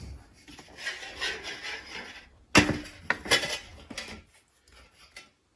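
Pots and a stainless steel basin of water handled on a wooden board. A knock as a terracotta pot is set down, then scraping and rubbing, and a sharper knock about two and a half seconds in, with a few light taps after.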